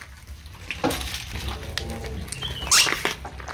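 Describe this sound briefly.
A car tyre rolls over a soft spiky rubber ball, which gives several short squeaks with sliding pitch.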